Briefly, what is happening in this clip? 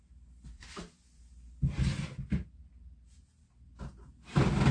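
Knocks and short scrapes of a plastic folding step stool being handled and shifted on a bare plywood subfloor, with footsteps on the boards.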